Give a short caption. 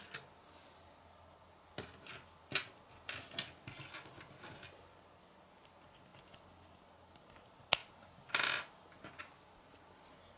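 K'nex plastic rods and connectors clicking as they are snapped together, handled and set down on a wooden tabletop: scattered sharp clicks and taps.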